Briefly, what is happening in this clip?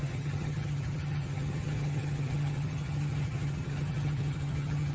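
Band sawmill running steadily as its blade saws through a long teak log: a constant machine hum with a strong low drone.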